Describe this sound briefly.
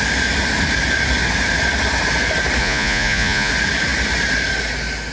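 ED250 Pendolino high-speed electric multiple unit passing straight through the station at speed.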